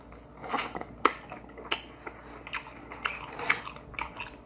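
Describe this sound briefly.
A person biting and chewing crispy Korean fried chicken wings close to the microphone: irregular crunches of the fried coating and mouth chewing sounds.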